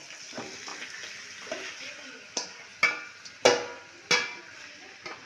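A metal spatula stirring chicken pieces in a pan, scraping the pan and clanking against it. The clanks ring, with four sharp ones in the second half, over a steady faint hiss.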